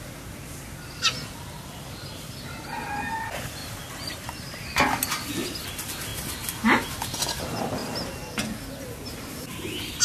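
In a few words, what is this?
bird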